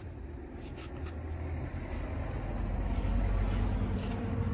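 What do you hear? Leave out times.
A kitchen knife slicing and shredding a cabbage held in the hand, as a run of short crisp cuts.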